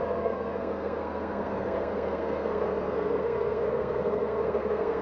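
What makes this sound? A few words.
bus engine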